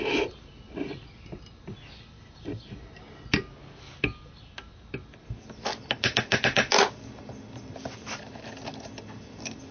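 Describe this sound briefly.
Wrench working the nut on the shaft end of a 1930s Sioux bench grinder motor.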